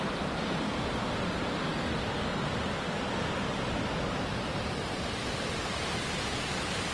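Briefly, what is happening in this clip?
Waterfall and rapids: white water pouring over rock ledges, a steady, loud rush of water.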